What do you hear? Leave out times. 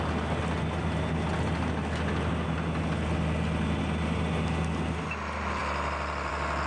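John Deere 4455 tractor's six-cylinder turbocharged diesel running steadily under load, pulling a John Deere 3975 forage harvester that is chopping standing corn and blowing it into the wagon.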